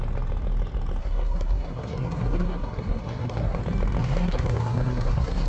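Car engine idling with a steady low note and a fast even pulse from its firing.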